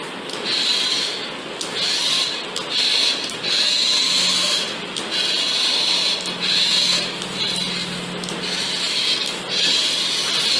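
Small geared DC motors of a homemade RC robot car whirring in repeated bursts, some a second or more long, as the car is driven and turned by remote.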